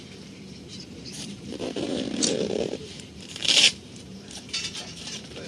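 Cabin noise of a moving Eurocity passenger train: a steady low hum with light rattles and crackles, a brief swell of rumble about two seconds in, and a short loud rustle about three and a half seconds in.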